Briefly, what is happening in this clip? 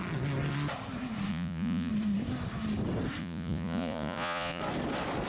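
Rally car engines at full throttle.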